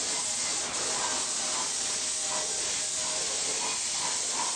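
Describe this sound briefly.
Compressed-air spray gun hissing steadily as black paint is sprayed onto chassis parts.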